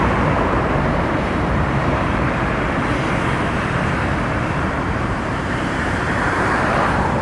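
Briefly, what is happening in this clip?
Steady road traffic noise from many cars running along a multi-lane city boulevard.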